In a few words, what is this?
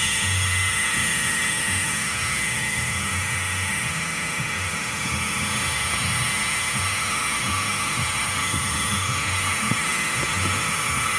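tattoo machine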